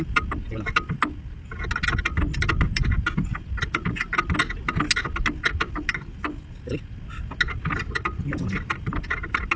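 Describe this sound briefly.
Metal wrench clicking and clinking on an air brake pipe fitting as it is tightened, quick irregular runs of small clicks with a steady low rumble underneath.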